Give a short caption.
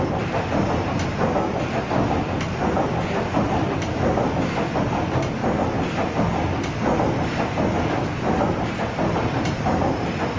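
PS Waverley's 1946 Rankin & Blackmore triple-expansion steam engine running steadily: a continuous loud mechanical clatter of moving cranks and rods.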